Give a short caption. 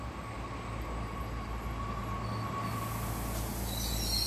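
Alstom AGC regional railcar running into the station, getting louder as it approaches.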